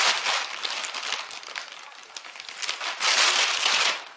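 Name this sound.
plastic bag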